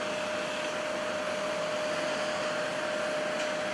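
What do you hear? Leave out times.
Steady rushing hiss with a constant hum, typical of aircraft and ground equipment running on an airport apron beside an airliner.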